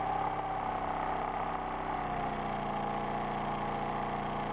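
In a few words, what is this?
steam engine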